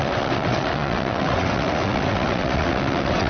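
Ocean surf heard as a steady, even rushing noise, with no single wave standing out.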